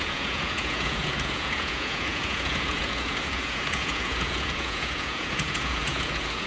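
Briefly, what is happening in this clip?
Model trains running on the layout's track.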